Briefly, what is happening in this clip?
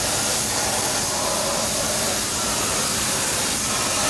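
CNC plasma cutting torch, fed by a 400 A high-definition Kaliburn plasma source, cutting through metal plate: a steady hiss from the plasma arc as the torch tracks along the cut.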